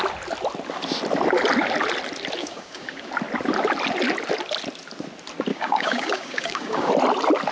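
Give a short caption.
Kayak paddle strokes in the water beside an inflatable kayak.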